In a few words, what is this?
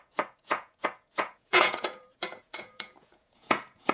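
knife chopping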